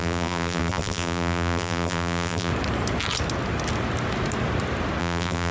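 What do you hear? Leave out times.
Wood campfire crackling, with scattered sharp pops.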